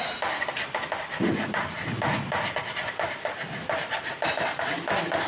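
Chalk writing on a chalkboard: a quick run of short scratchy strokes and sharp taps as a word is written out.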